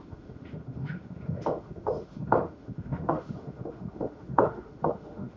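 Pen stylus tapping and stroking on a writing tablet during handwriting: an irregular series of short clicks and knocks.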